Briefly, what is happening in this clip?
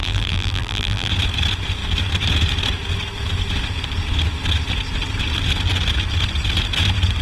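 A Harley-Davidson Road Glide's V-twin engine running at a steady road speed, with wind rushing over the microphone.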